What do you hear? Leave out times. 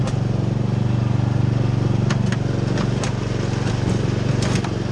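Craftsman riding lawn mower's engine running steadily while towing a loaded wagon over rough forest ground, with sharp knocks and clicks scattered through as the wagon jolts and brushes past sticks.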